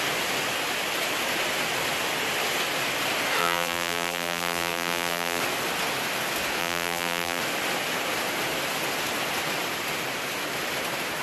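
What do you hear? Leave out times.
Steady hiss of heavy rain, an even rushing noise with no let-up.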